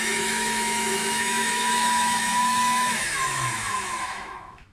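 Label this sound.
blender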